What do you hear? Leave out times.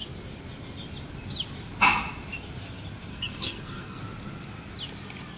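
Young wild chicks giving short, high, downward-sliding peeps every so often over a steady outdoor background.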